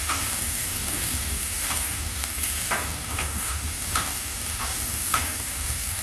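Broccoli sizzling on a flat-top griddle while a metal spatula scrapes and clinks against the steel cooktop, every second or so, as the florets are turned.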